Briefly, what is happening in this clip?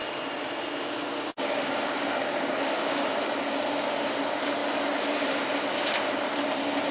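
CAT Lexion combine harvesting corn: its engine and threshing machinery give a steady drone with a few held hums.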